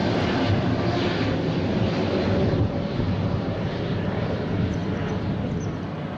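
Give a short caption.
Boeing 787-8 Dreamliner's jet engines at takeoff climb power as the airliner climbs away.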